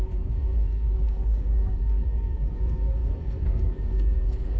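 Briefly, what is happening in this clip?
Steady low rumble inside the cabin of a GoAir Airbus A320 taxiing at low speed, with the jet engines' steady hum over it and a few faint ticks.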